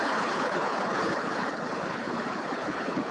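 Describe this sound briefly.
Ocean surf washing onto a beach: a steady rushing noise that swells and falls back several times as waves break.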